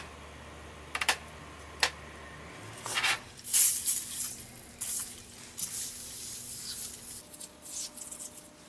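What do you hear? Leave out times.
A metal pick scraping and clicking against a threaded metal part of an old Blackhawk hydraulic bottle jack as caked grime is dug out, in scattered sharp clicks.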